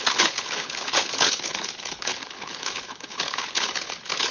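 Wrapping being crinkled and rustled by hand as a small wrapped package is opened, in a rapid, irregular run of crackles.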